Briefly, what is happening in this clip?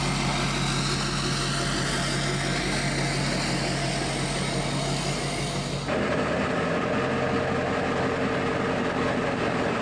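Diesel pickup truck engine idling steadily.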